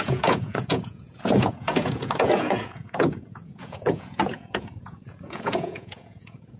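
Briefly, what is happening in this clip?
Irregular knocks, taps and rubbing on a small boat as a fishing handline is hauled in hand over hand with a fish on it.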